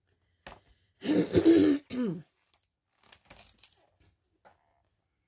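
A woman coughs, about one and a half seconds in, in two quick parts. Soft paper rustles and taps follow as a picture-book page is turned and the book handled.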